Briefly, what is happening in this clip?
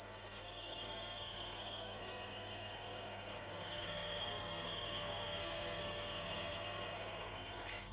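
8-inch bench grinder running with a non-woven polishing mop: a steady motor hum under the hiss of a metal armour piece being polished on the mop.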